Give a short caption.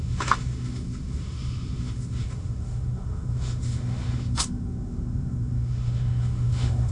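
Scattered light clicks and knocks of fishing gear being handled, about a dozen.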